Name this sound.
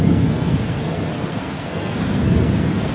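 thunder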